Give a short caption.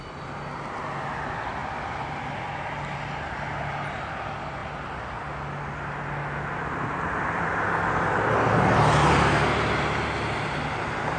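CSX diesel locomotives of a six-unit light engine move running past, their engines making a steady low drone.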